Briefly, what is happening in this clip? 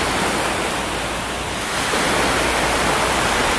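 Small sea waves breaking and washing up a dark pebble beach.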